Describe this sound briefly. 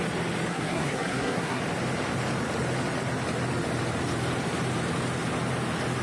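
A 50 HP tractor's engine runs steadily under load, driving a tractor-mounted mini combine harvester as it cuts and threshes paddy. A steady engine hum sits under the dense noise of the cutter and threshing mechanism.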